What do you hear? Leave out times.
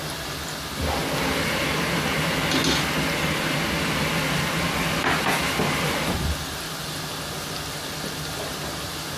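Festival dumplings deep-frying in a stainless steel pot of oil, a steady sizzle that swells and eases in stretches. A few sharp knocks stand out over it.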